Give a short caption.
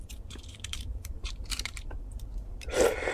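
Close-up crackling of eggshells being cracked and peeled by hand, with crunchy bites and chewing in between.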